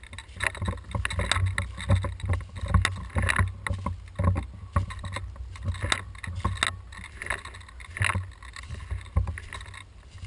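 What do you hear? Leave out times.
Handling noise from a camera mounted on an airsoft rifle as the player moves through woodland: a low rumble with irregular knocks and the crunch of steps on leaf litter and twigs.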